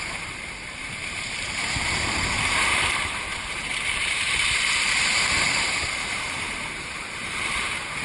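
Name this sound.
sea waves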